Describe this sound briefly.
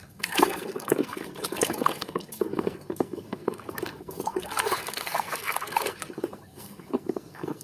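A hand swishing and scrubbing in a tub of soapy water.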